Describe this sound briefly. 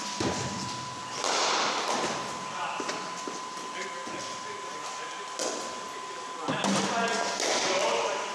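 Sharp knocks of cricket balls being struck and landing, echoing in a large indoor hall.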